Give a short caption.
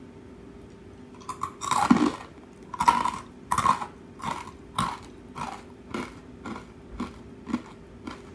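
A crisp arare rice cracker bitten and chewed close to the microphone.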